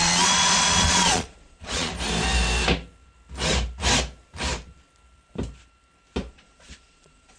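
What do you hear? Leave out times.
Cordless drill-driver run in short trigger blips.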